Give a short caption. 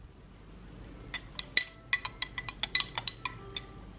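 Scissors snipping pandan leaves into a small glass jar.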